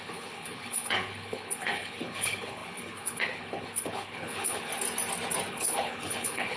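Wooden spatula stirring and scraping a wet ground-spice paste around an aluminium kadai, with scattered knocks of the spatula against the pan.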